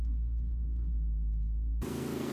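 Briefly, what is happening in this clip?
Twin-turbo 2019 Ford Mustang GT's 5.0 Coyote V8 running with a low rumble, heard from inside the cabin while staged at the line.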